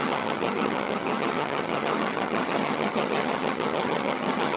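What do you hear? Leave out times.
WD Austerity 2-10-0 steam locomotive working hard as it approaches.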